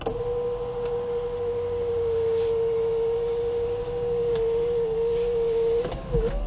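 An electric motor in a 2012 Toyota Highlander Limited's cabin running one of the car's power-operated fittings: a steady whine for about six seconds that wavers and dips in pitch just before it stops, as the part reaches the end of its travel.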